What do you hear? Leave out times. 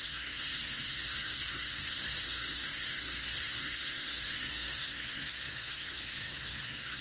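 Kamenstein World of Motion rocket teapot at the boil: steam hissing steadily from the stainless kettle as it drives the rocket spinning on the lid.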